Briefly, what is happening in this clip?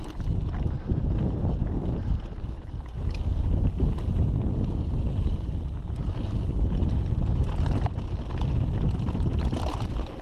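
Mountain bike ridden fast down dirt singletrack: wind rushing loudly over the action-camera microphone, with tyres on the dirt and the bike rattling and clattering over bumps.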